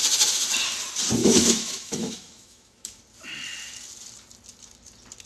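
Rainbow sprinkles pouring from a jar and pattering onto a heap of ice cream in a glass bowl for about a second, followed by two short low voice sounds, then quiet.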